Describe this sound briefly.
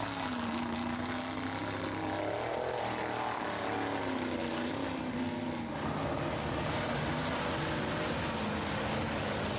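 Engine of a stretched square-body Chevy mega mud truck revving up and down as it drives through mud, its pitch rising and falling.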